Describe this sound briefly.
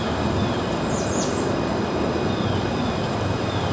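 Steady low hum of honeybees massed in a hive top feeder.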